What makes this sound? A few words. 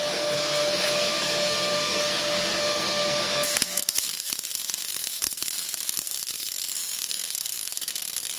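MIG welder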